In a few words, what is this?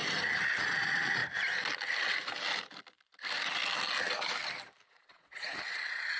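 RC car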